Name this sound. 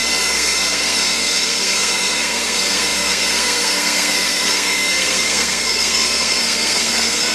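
table saw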